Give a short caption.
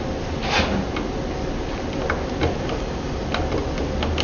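Irregular small clicks and taps of a screwdriver turning a ground screw into a junction box, tightening a ground pigtail under it.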